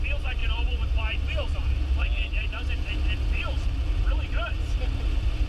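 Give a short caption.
Vintage VW Beetle's air-cooled flat-four engine running while the car is driven, heard inside the cabin as a steady low rumble, with voices talking over it.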